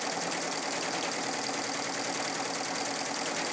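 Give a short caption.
Multi-head computerized embroidery machine stitching, its needles running in a fast, even rhythm.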